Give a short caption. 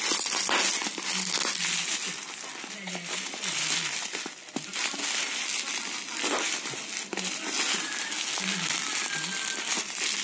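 Plastic bubble wrap around a small parcel being handled and unwrapped, crinkling.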